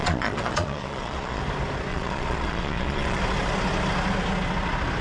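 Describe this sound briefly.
Semi truck's diesel engine idling steadily.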